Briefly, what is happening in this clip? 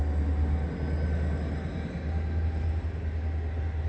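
Aurizon freight train passing.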